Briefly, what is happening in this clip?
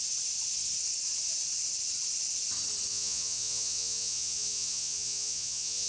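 Dense chorus of insects singing steadily, a constant high-pitched shrill with no breaks.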